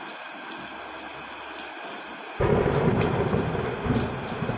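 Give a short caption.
Steady heavy rain.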